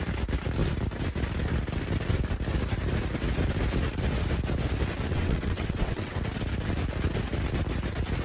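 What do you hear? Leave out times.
Strings of firecrackers going off.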